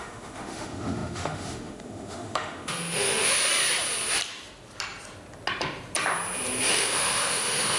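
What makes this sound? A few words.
cordless drill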